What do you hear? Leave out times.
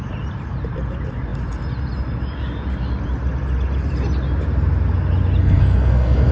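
Skateboard wheels rolling around a concrete bowl, their rumble rising and falling with speed, with several sharp clacks from the board along the way.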